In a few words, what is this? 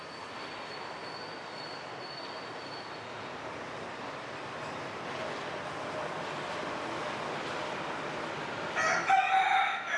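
rooster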